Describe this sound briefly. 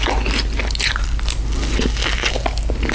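Close-miked chewing with many irregular crunches as crisp fried breakfast food is bitten and eaten: cinnamon-sugar donut sticks and a hash brown.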